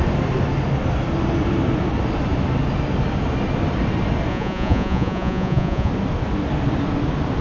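Steady city street ambience: a constant low rumble of road traffic with no distinct events.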